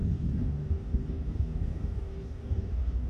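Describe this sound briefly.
Fast passenger ferry's engines running as it approaches: a steady low rumble with a constant hum.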